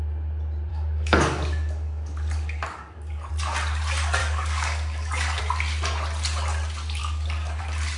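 Water splashing in a plastic tub, a hand scooping and throwing it over and over, starting suddenly about half a second in. A steady low hum runs underneath.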